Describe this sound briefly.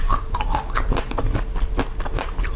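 Close-miked eating.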